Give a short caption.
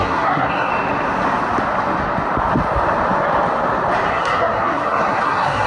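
Ice hockey practice on a rink: a steady noise of skates on the ice.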